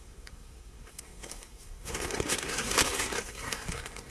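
Clear plastic parts bags crinkling and rustling as they are handled, faint at first and louder from about halfway through.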